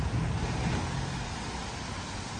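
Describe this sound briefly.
City street traffic.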